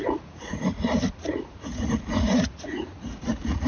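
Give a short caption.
Steel hatchet blade shaving curls off a dry stick to make a feather stick: a run of short, irregular scraping strokes through the wood, with a few sharp clicks. The hatchet is a small Marbles 700DB double-bit.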